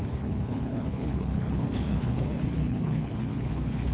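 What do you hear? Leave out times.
Road traffic: the steady low rumble of motor vehicles running close by.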